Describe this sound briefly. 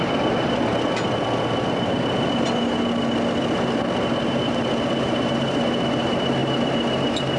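A preserved British Rail Class 20 and Class 25 diesel locomotive running light past at slow speed, their English Electric and Sulzer diesel engines running.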